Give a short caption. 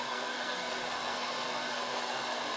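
Hot-air popcorn maker running, its fan blowing a steady whirr with a low hum under it, like a hair dryer.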